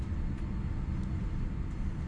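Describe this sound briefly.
Cabin noise of a Boeing 787-9 taxiing.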